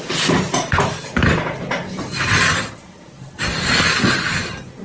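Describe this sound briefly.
Handling noise of a bare aluminium engine crankcase and cylinder block being moved and turned on a workbench: a few light knocks and clicks.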